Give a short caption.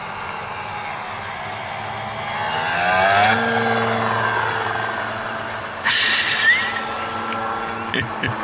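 Electric motor of a scratch-built Short Mussel model aircraft in flight, its loose bearing giving it an unusual running sound like a four-stroke engine.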